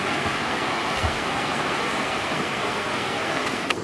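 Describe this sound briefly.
Distant waterfall: a steady, even rushing of falling water heard from across a gorge.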